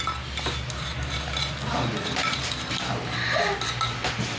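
A knife scraping and clinking against an enamel plate and a plastic bowl while blended chili and shallot paste is scraped out, with a few light scattered clicks.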